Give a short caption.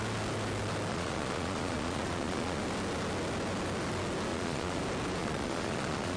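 Propeller engine of an Extra 300 aerobatic plane running in flight, heard with heavy wind rush on the on-board microphone.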